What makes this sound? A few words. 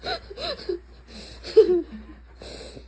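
laughter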